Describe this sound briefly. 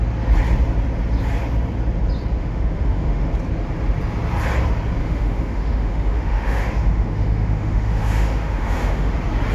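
Steady engine and road rumble from inside a moving vehicle in city traffic, with a few short knocks or rattles.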